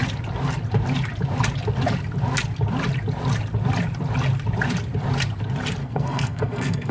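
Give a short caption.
Whirlpool WLA8444 belt-drive top-load washer agitating a medium load: a steady motor hum, with water swishing and splashing in a quick, regular rhythm at each agitator stroke.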